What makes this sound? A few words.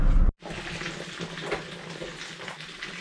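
rain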